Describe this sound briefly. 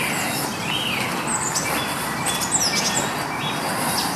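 Small birds chirping and whistling over a steady background hiss.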